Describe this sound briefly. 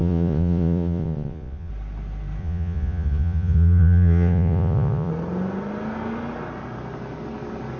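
BMW M5 (F10) 4.4-litre twin-turbo V8 at full throttle, heard from inside the car, pulling hard through the gears.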